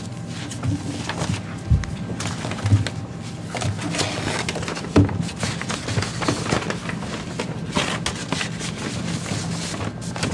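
Paper rustling and handling: a bid envelope and sheets being opened and shuffled, with scattered small clicks and knocks, thickest in the middle, over a faint low steady hum.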